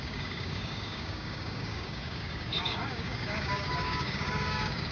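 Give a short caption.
Roadside traffic.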